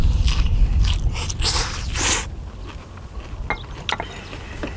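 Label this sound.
slurping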